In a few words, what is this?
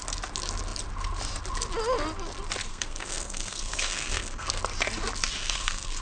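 plastic wrap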